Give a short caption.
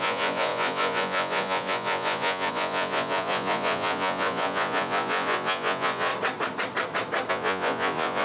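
MB BF70 crusher bucket running.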